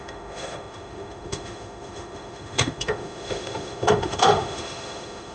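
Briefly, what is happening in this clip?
Irregular metallic clinks and clanks of a steel spanner working on the bolts of a Mercedes W201's front lower control arm, with one loud clank late on.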